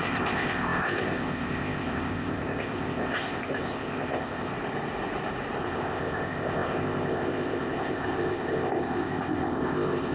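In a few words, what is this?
train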